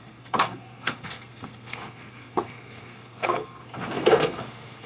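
A person moving about a small room and handling things: scattered light knocks and thumps, with a stretch of rustling near the end.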